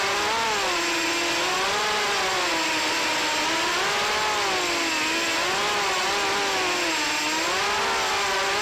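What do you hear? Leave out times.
FPV racing quadcopter's brushless motors and propellers whining, the pitch rising and falling constantly with throttle changes, over a steady hiss.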